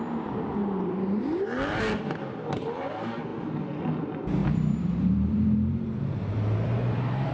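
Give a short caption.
Sports car engines accelerating away one after another, each rising in pitch through the revs with drops at the gear changes.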